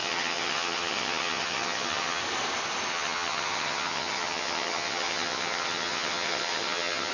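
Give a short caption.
Jet turbine engines of jet-powered, locomotive-bodied drag racing trucks running with a steady, loud roar, with faint whining tones above it slowly creeping up in pitch.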